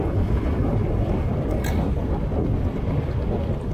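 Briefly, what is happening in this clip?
Wind rumbling on the microphone over water rushing along the hull of a small fibreglass sailing dinghy under way.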